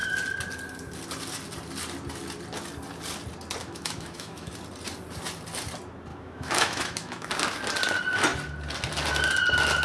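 Aluminium-foil food parcels and plastic bags crinkling, with clicks and rattles from the dishwasher's wire rack and a glass jar as the parcels are packed into the upper rack.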